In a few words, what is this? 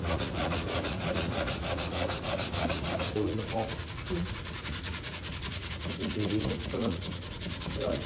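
sandpaper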